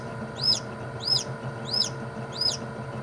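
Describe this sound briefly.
Newly hatched chicken chick peeping.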